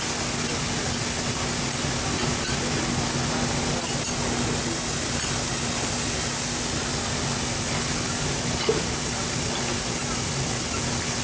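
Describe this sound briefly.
Bean sprouts hissing and steaming on a hot steel teppanyaki griddle.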